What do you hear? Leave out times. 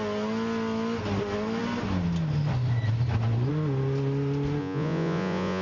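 Hyundai Accent rallycross car's engine driven hard at race pace, heard from inside the stripped cabin. The engine note climbs and drops over and over, with sharp dips as the throttle comes off.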